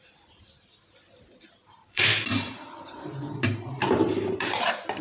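Metal spoon scraping and clinking against a metal saucepan while scooping out thick onion sauce. Two sharp clinks about two seconds in, then scraping with more clinks near the end.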